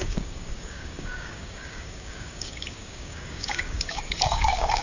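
Hypochlorite bleach poured from a jug into a drinking glass, with a few light clicks and a short splashy pour about four seconds in.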